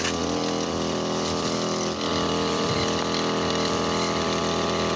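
Small petrol engine of a backpack power sprayer running steadily at constant speed while it blows pesticide spray.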